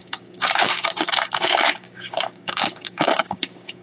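Wrapper of a trading-card pack crinkling as it is pulled open by hand, in a run of short crackly bursts that are loudest about a second in.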